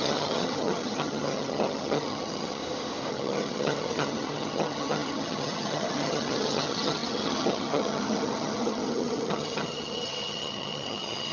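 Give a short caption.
Kintetsu limited express electric train passing through the station at low speed, its wheels clacking over the rail joints over a low steady hum.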